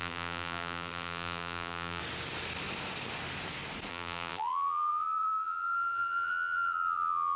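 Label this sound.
emergency siren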